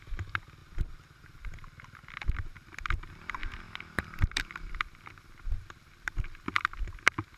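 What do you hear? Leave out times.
Dirt bike engine running and rising and falling with the throttle on a rough rocky trail, with frequent sharp knocks and clatter from the bike hitting rocks and wind noise on a helmet-mounted microphone.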